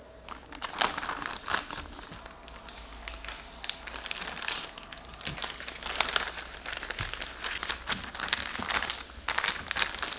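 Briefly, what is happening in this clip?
Thin plastic bag crinkling and rustling in irregular handfuls, along with a paper towel, as a piece of fruit is wrapped in them.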